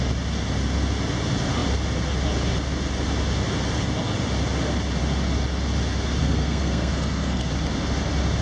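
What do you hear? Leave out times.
Passenger boat's engine running steadily at cruising speed, a constant low hum under the rush of water from the wake and wind.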